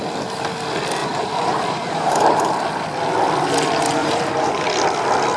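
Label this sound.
propeller airplane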